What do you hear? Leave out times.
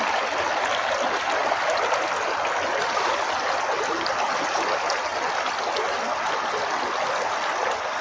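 Shallow, fast-flowing river rushing over stones: a steady, even sound of running water.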